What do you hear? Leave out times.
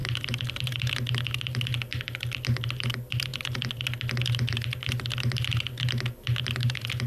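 Fast typing on a Mode Envoy custom mechanical keyboard with factory-lubed Matcha Latte switches and Mode Tomorrow keycaps, plate and PCB foam but no case foam, resting straight on a bare table.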